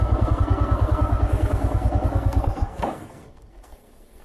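Royal Enfield Himalayan's 411 cc single-cylinder engine idling with an even beat of about ten pulses a second, then switched off about two and a half seconds in. Faint clicks and rustling follow.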